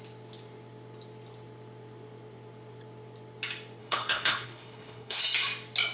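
Small metallic clicks and clinks of a metal measuring spoon and a yeast jar, with a louder half-second clatter about five seconds in as the spoon goes down on the stone countertop and the jar's lid is screwed shut. A steady low hum runs underneath.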